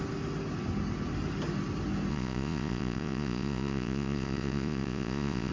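6.7 Cummins diesel engine of a Ford forestry truck running steadily, driving the hydraulic hoist that tips the chip dump body up.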